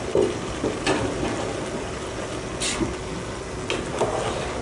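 A pot of polao rice sizzling faintly and steadily on low heat with its lid off, with a few light clicks of a spoon against the metal pot as the rice is turned.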